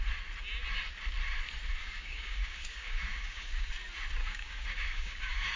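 Skis sliding and scraping over packed snow, with wind buffeting a helmet-mounted GoPro in an uneven low rumble.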